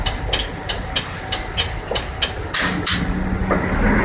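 Turn-signal relay ticking steadily inside an Isuzu PDG-LV234N2 city bus, about three ticks a second, over the bus's quiet idle. Two louder, sharper clicks come near the end.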